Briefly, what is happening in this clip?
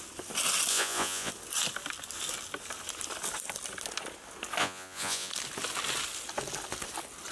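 Rake dragging through dry cut grass and cane stalks: uneven rustling and crackling scrapes, with sharper crunches here and there.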